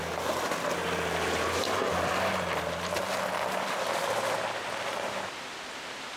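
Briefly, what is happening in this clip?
Mercedes-Benz GLE driving slowly on a rough off-road track: a rumble with a few sharp knocks.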